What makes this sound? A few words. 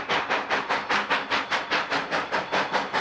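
steam locomotive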